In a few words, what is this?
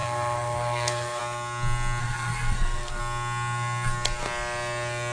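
hair clipper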